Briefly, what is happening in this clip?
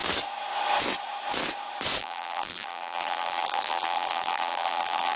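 Electric arc welder tack-welding steel L-angle pieces onto a driveshaft tube: a long stretch of steady crackling arc noise.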